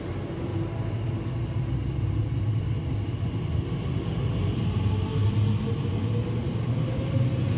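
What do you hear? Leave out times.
Elizabeth line Class 345 electric train pulling away from the platform.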